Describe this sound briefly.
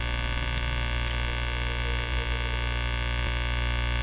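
Steady electrical hum and hiss made up of many fixed tones, with a few short clicks.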